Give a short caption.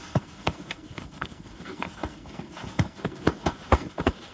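A damp hand towel being patted and dabbed briskly against bare skin on the chest and neck.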